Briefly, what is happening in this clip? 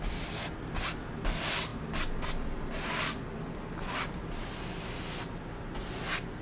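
Brush strokes on a wet oil-painted canvas.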